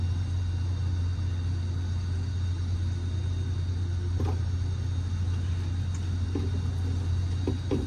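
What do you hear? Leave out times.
A steady low drone of an idling engine.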